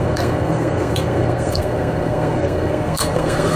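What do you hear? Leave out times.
A quiet sip of beer.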